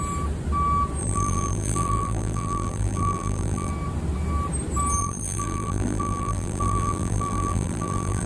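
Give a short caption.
Front-loading garbage truck's diesel engine running while its reversing alarm beeps steadily.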